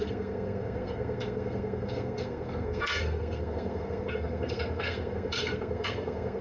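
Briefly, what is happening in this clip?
Steel bed-frame rails and their hardware being handled and fitted by hand: scattered metallic clinks and clicks.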